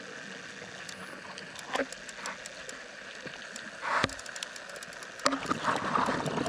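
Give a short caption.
Scuba diver's regulator breathing underwater.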